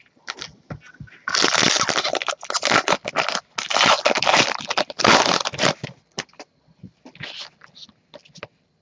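Foil trading-card pack wrapper being torn open and crinkled: about four seconds of dense crackling, beginning one and a half seconds in, that dies down to a few faint rustles.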